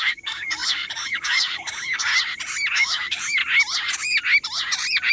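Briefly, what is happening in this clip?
Rock bush quails calling: a dense, rapid chatter of harsh notes.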